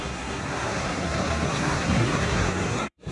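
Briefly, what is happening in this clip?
Heavy rain pouring onto a city street.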